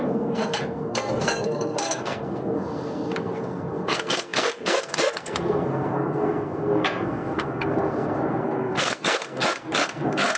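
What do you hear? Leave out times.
Impact wrench hammering in about five short bursts as it loosens the 15/16 in bolts on a screw compressor's head plate, over a steady machinery hum.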